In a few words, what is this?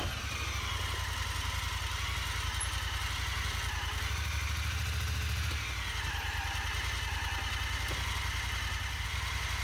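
UTV engine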